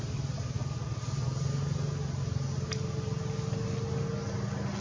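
Steady low engine-like hum, with a faint higher steady tone over it and a single sharp tick about three seconds in.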